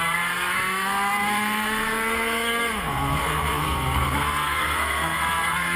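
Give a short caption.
IAME X30 125cc two-stroke kart engine at racing speed, heard close up from onboard. Its pitch climbs steadily along each straight and falls sharply off the throttle into the corners, several times over.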